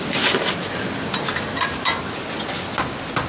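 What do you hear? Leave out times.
A 13 mm wrench clicks sharply and irregularly against the caliper bolt of a Jeep Wrangler TJ front brake caliper as the bolt is loosened.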